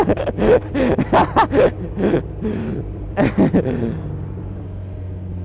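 Sportbike engine running steadily at low revs while filtering through slow traffic, a low even hum. A man's voice, not made out as words, sounds over it for about the first four seconds.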